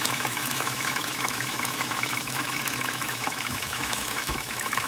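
Hot oil in a deep fryer hissing and crackling steadily around a basket of breaded chicken pieces frying.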